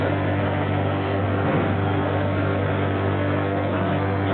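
An engine or motor running steadily: an even, low hum that does not change.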